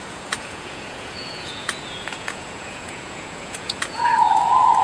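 Crested argus giving one loud, long call note near the end, steady in pitch with a small step up partway, lasting about a second and a half. A few faint clicks come before it.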